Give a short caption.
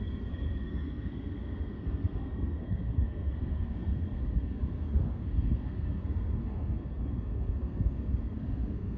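Long freight train of covered hopper cars rolling along the canyon track: a steady low rumble.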